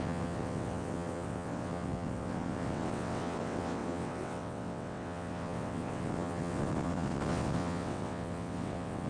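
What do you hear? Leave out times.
Ocean waves breaking and washing over the shore: a continuous rush of surf that swells and eases.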